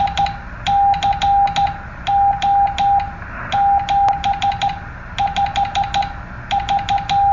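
Morse code (CW) signal: a single steady beep keyed on and off in short and long elements, grouped into characters with gaps between them, over a low hiss.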